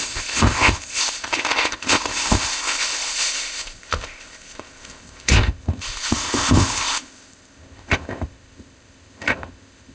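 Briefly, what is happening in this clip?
Rustling and knocking of things being handled.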